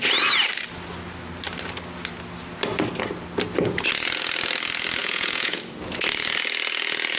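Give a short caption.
Milwaukee M18 FUEL 3/4-inch cordless impact wrench hammering forklift wheel nuts loose.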